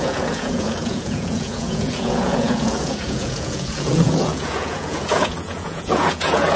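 Garden hose spray nozzle jetting water into a black plastic tote, the spray hissing and splattering on the plastic. It swells and eases as the stream moves around the tub, loudest about three and a half seconds in and near the end.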